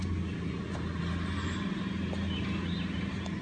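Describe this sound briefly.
A motor vehicle engine idling steadily: a low, even hum.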